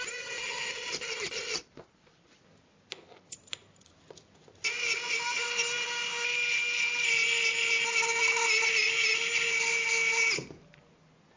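Pen-style electric precision screwdriver whining steadily as it drives small screws into a miniature metal V8 engine block, in two runs: a short one of under two seconds near the start, then a longer one of about six seconds. A few light clicks from small parts being handled come between the runs.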